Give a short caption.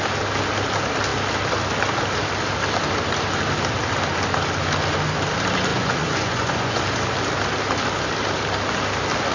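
Steady rain falling, with scattered sharper ticks of single drops striking a surface and a low steady hum underneath.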